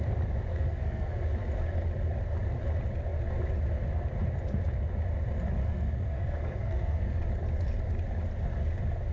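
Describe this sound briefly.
Steady low rumble of wind buffeting the microphone while riding a bicycle, mixed with road noise.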